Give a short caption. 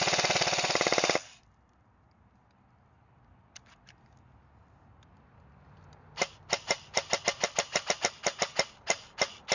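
RWA Battle Arms Development SBR airsoft electric gun (AEG) firing.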